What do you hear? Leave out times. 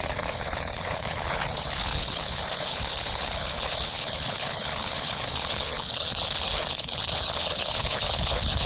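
Small DC motor spinning a plastic auger as it bores into sand: a steady high whine over a gritty, ratchety rattle.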